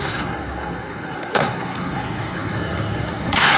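A few sharp clicks and knocks from the laptop's aluminium bottom cover being handled and pressed into place: small clicks just after the start, a louder click about one and a half seconds in and another near the end.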